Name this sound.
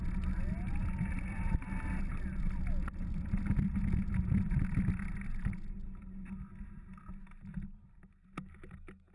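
wind noise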